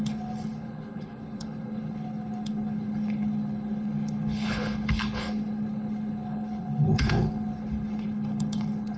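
Steady low electrical hum with a few faint clicks, typical of a mouse and keyboard at a desk. There is a soft hiss about five seconds in and a sharper knock just after seven seconds, which is the loudest sound.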